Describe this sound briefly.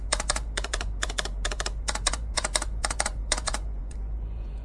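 Repeated presses of the Backspace key on a Filco Minila R mechanical keyboard with Glorious Panda tactile switches.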